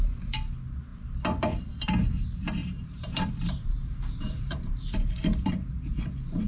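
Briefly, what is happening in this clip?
Metal clicks and clinks of drum brake hardware being fitted by hand: hold-down pins, hold-down springs and cups and a brake shoe knocking against the steel backing plate.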